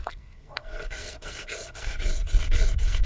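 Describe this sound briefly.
A small stone blank being ground by hand on a wet sandstone slab.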